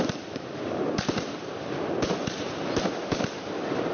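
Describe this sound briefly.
Professional aerial fireworks display in full flow.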